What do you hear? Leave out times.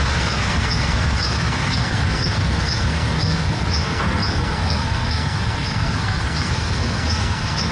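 Outdoor natural ambience.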